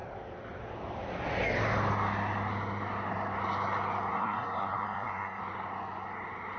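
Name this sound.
car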